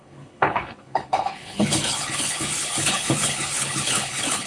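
Wire balloon whisk beating a thin milk-and-flour white sauce in a stainless steel pot. A couple of sharp knocks come about half a second and a second in, then a steady run of rapid metal clinking and scraping as the whisk wires rattle against the pot.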